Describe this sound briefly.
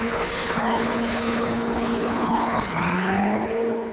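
BMW sedan's engine held at high revs during a burnout, tyres squealing against the pavement.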